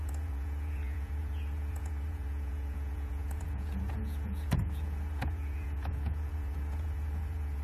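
Steady low electrical hum on the recording, with a few sharp clicks about halfway through.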